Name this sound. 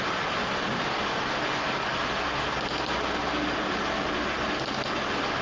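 computer mouse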